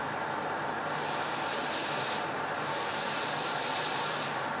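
Hot air rework station blowing steadily on a graphics card's BIOS chip to melt its solder and lift it off. Louder hissing comes and goes, about a second in and again from about three to four and a half seconds.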